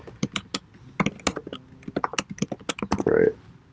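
Typing on a computer keyboard: a quick, uneven run of key clicks that stops about three seconds in.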